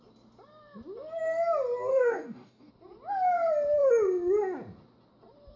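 German Shepherd dog howling twice, two long howls of about a second and a half each that slide down in pitch as they end.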